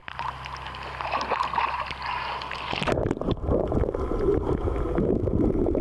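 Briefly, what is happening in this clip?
Sea water lapping against a handheld camera held at the surface, with a few sharp knocks.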